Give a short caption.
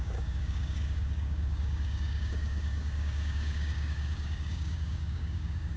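Steady low rumble of distant diesel freight locomotives working a double-stack container train in a rail yard, with wind buffeting the microphone.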